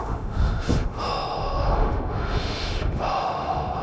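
A cyclist breathing hard while pedalling, a run of loud breaths each half a second to a second long, over a low steady rumble.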